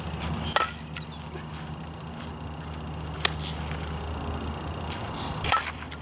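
Three sharp cracks of a softball's impacts, about two and a half seconds apart, during outfield fielding practice, over a steady low rumble.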